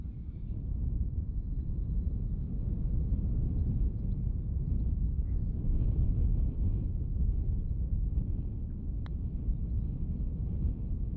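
Wind buffeting the microphone as a steady low rumble outdoors, with a single sharp click about nine seconds in: a putter striking a golf ball.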